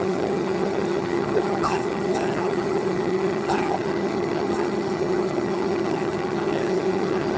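Boeing 757 jet engines at taxi idle heard from inside the cabin: a steady rushing hum with a constant low whine.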